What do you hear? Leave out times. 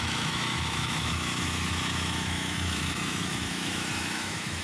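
A car engine running with a low, rough rumble.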